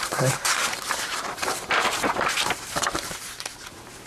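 Printed paper sheets rustling and crackling as they are handled and turned, a run of irregular short crackles that dies away near the end.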